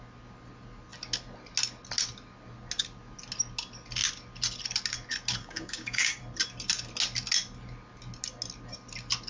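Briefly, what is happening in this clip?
Balisong (butterfly knife) being flipped: its metal handles clicking and clacking against each other and the blade in quick flurries.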